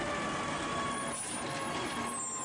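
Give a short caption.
2010 DaDee Scorpion automated side-loader garbage truck at work: its engine runs with a steady high whine from the hydraulic pump while the arm lifts, dumps and lowers a cart.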